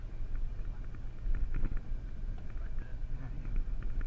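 Steady low rumble of a fishing party boat's engine running at idle, with a single sharp knock a little under two seconds in.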